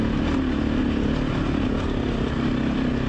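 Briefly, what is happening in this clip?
KTM 520 dirt bike's single-cylinder four-stroke engine running under way.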